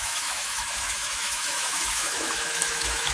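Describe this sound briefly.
Water running steadily through a pumped koi pond filter system, a continuous rushing and trickling through the filter chambers and pipework.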